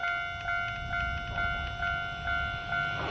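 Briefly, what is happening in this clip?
AN-8900 diesel railcar approaching and passing.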